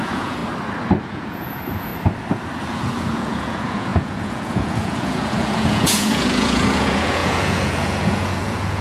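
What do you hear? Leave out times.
Road traffic running past.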